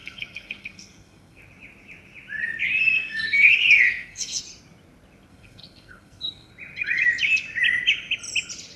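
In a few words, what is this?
songbird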